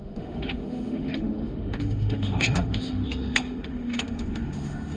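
Light, irregular metallic clinks and clicks from tools and suspension parts being handled around a vehicle's front wheel hub, over a steady low hum.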